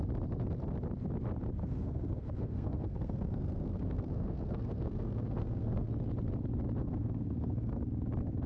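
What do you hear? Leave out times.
Motorcycle engine running steadily at cruising speed on the open road, with wind rushing over the microphone.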